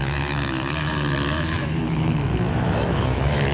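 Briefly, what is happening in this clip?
Several motocross dirt bikes racing past, their engines revving up and falling off again and again as riders accelerate, shift and back off over the track.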